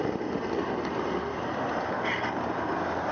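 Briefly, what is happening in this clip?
Wind rush and tyre noise picked up by a camera mounted on a moving bicycle, with occasional sharp knocks and rattles as the bike rolls over bumps in the road.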